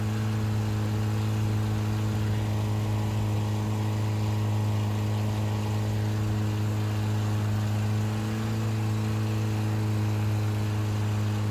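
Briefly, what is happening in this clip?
Open automotive engine driving a wooden river boat, running loud and steady at cruising speed through a short upright exhaust pipe.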